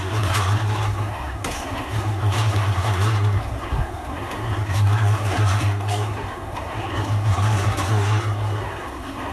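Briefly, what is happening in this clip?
Domestic cat purring right at the microphone.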